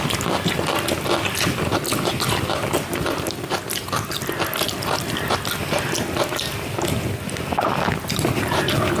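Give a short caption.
Close-miked eating: a person biting and chewing crisp fried food with panta bhat (soaked rice), giving many irregular crunches and wet chewing sounds.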